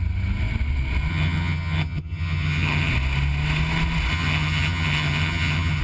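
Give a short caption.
Mazdaspeed 3's turbocharged 2.3-litre four-cylinder engine working hard through an autocross course, its revs climbing and dropping over and over between the cones.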